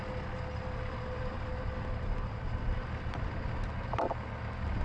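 JCB compact track loader's diesel engine running steadily while it hoists a framed wall section upright, with a short, sharp clank about four seconds in.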